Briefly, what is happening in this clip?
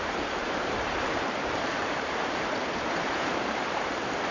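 Shallow, rocky river running fast over stones in riffles: a steady rush of water.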